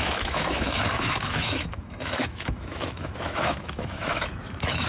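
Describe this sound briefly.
Steel pry bar scraping and clicking under asphalt shingles as the shingle tabs are pried up, in bursts of gritty scraping and crackling with short pauses between.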